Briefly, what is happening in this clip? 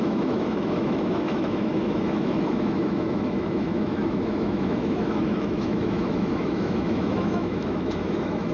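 Cabin noise of a Boeing 737-800 landing, heard inside the cabin: the steady, loud rumble of its CFM56 engines and rushing air.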